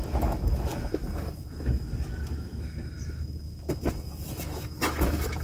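A few light clicks and knocks, spaced about a second apart, as the driveshaft and transmission output are turned by hand with the transmission in neutral, over a low steady hum.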